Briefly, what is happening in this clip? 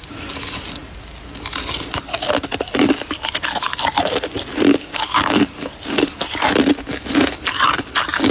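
Close-up crunching of a person biting and chewing a hard icicle: many sharp, irregular ice cracks and crunches, with a couple of brief pauses.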